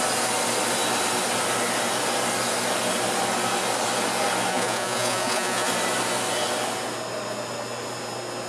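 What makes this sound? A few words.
band sawmill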